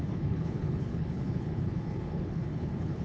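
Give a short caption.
Steady cabin noise inside a Boeing 787-9 airliner on approach: a deep, even rumble of airflow and the Rolls-Royce Trent 1000 engines, with a faint steady whine above it.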